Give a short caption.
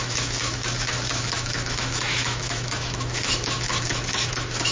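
Plastic trigger spray bottle pumped quickly over an alloy wheel.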